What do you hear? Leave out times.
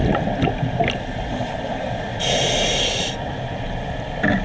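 Scuba regulator breathing heard underwater.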